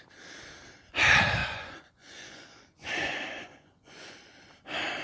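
A man breathing hard and audibly, out of breath after running: three loud breaths spaced a little under two seconds apart, with softer breaths between them.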